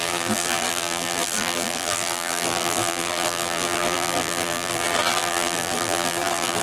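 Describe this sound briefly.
Mango pieces sizzling in a thick, bubbling syrup of sugar and roasted cumin in a pot on medium heat as it cooks down and thickens.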